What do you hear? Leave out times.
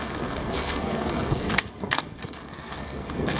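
Skateboard wheels rolling over rough asphalt.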